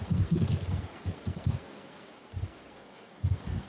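Typing on a computer keyboard: a quick run of keystrokes for the first couple of seconds, a pause, then another short burst near the end.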